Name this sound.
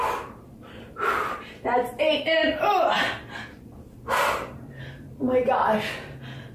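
breathing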